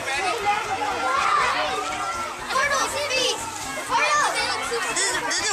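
Many children's voices talking and calling out over one another, a busy continuous chatter with no single voice standing out.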